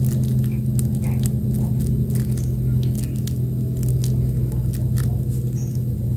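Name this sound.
hum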